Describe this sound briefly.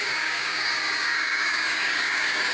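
Leaf blower running steadily, air rushing from its nozzle.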